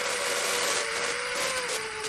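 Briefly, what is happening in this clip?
Four-inch FPV quadcopter's 1603 2800KV brushless motors on 4S whining in flight, heard from the camera on the drone.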